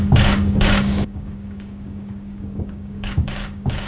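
Short paper rustles and rubbing as a voting envelope is handled and slid into the slot of a clear plastic ballot box: three sharp rustles in the first second, then a few fainter ones near the end. A low steady hum sits under the first second and stops abruptly.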